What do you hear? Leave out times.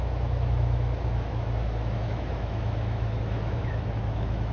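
Surf breaking and washing over the rocks of an inlet shoreline, over a steady low drone of boat engines.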